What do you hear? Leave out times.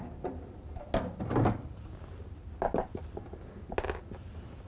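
Light clicks and scrapes of a Phillips screwdriver working screws out.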